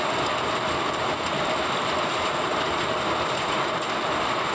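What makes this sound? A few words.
rain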